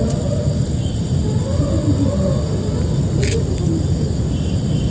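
Crickets chirring steadily at night, with a low background rumble and one sharp click about three and a half seconds in.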